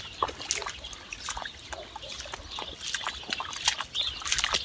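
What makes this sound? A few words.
footsteps and birds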